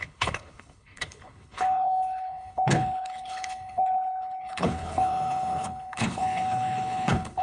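Chevrolet Silverado power window motors whining in a string of runs, each started or stopped by a sharp click of the door switches. The windows are working again now that the broken wire in the door harness has been re-soldered. A few light clicks come first, before the motors start about one and a half seconds in.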